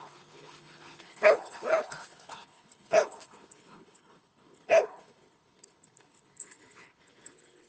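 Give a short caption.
Dogs barking in short, separate barks, singly or two or three close together, scattered throughout with quiet gaps between: excited barking as they chase a small radio-controlled airplane.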